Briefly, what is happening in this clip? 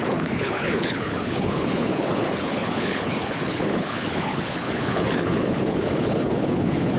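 Surf washing onto a sandy beach, with wind on the microphone and the scattered chatter of people around, a steady noise that swells gently now and then.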